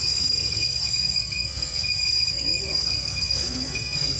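Insects droning steadily at one high, even pitch over a low background rumble.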